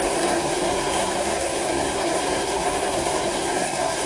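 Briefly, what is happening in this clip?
Air compressor running steadily with a constant hum, supplying a paint spray gun, whose hiss comes in a few short bursts.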